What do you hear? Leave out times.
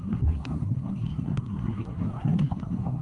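Muffled sound of a camera held under river water: a low churning rumble of moving water with scattered clicks and knocks, and the high sounds cut away.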